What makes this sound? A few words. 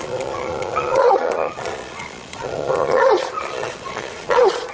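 dog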